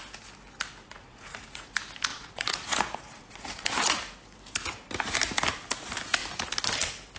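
Crumpled paper padded mailer crinkling and rustling as it is handled and tipped up, with irregular crackles, while a smaller padded envelope slides out of it.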